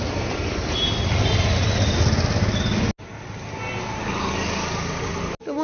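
A small motor vehicle passing close on a narrow street, a low engine rumble that builds over about three seconds and breaks off abruptly; quieter street noise follows.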